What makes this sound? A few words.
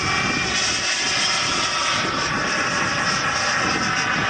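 model jet turbine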